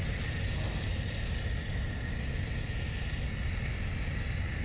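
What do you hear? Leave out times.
Small robot's motor whirring steadily at one pitch over a low rumble.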